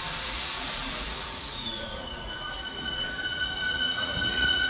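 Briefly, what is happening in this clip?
Southeastern electric multiple-unit train moving out along the platform.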